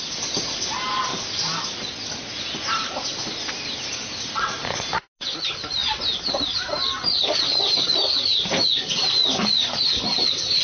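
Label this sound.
chicken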